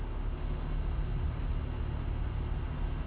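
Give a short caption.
Steady low rumble of outdoor background noise, unchanging throughout.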